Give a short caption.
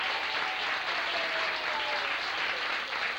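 Audience applauding, a steady dense clatter of many hands, with a few drawn-out calls over it.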